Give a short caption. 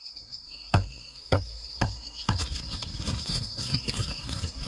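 Insects chirring in a steady high trill.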